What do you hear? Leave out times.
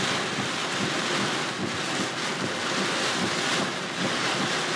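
Heavy rain hitting a car's windshield and roof, heard from inside the car.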